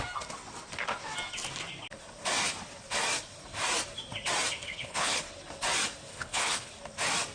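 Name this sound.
winnowing tray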